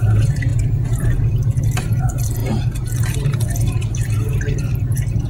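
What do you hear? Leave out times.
Old engine oil draining from a four-stroke motorcycle's crankcase drain hole into a cut-open plastic jerry can, with scattered drips and splats. A steady low hum runs underneath.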